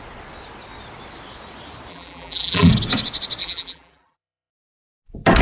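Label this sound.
buzzer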